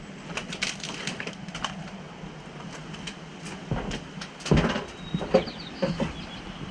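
Footsteps crunching over debris on the floor of an old log cabin: scattered crackles and clicks, then several heavier thumps about three and a half to six seconds in.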